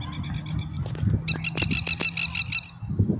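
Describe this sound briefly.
Diesel locomotive's engine running with a steady low rumble and scattered knocks.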